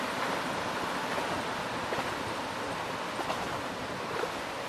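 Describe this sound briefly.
Churning wash of water along the hull and stern of a passing inland motor cargo ship.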